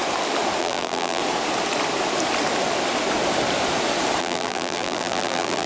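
Muddy river water rushing over and below a dam spillway, a steady, loud rush of churning water.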